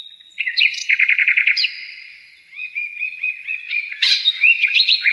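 Small songbird singing. First comes a quick trill of about eight high notes, then after a short pause a run of repeated rising whistled notes, with a few sharper, varied calls near the end.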